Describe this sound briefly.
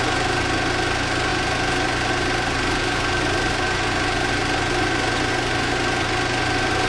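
A small motor running steadily: an unbroken mechanical hum with several constant tones.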